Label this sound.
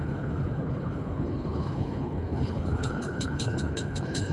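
siren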